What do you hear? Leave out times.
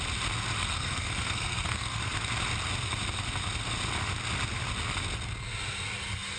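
Steady engine drone and wind rush inside the cabin of a climbing skydiving aircraft.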